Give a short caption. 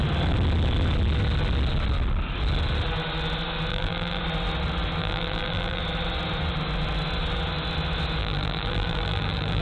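Quadcopter drone's electric motors and propellers, heard close up from the drone's own camera.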